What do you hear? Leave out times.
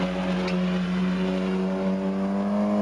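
Mitsubishi Lancer Evolution's turbocharged four-cylinder engine revving hard through drifts, its revs rising and falling over screeching, skidding tyres.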